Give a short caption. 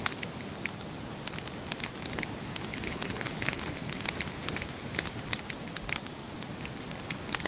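Campfire of burning wood crackling steadily, with frequent sharp pops and snaps over a soft hiss.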